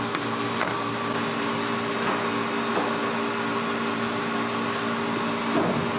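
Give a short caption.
Steady mechanical hum of an indoor vertical farm's ventilation and climate equipment, holding several fixed low tones.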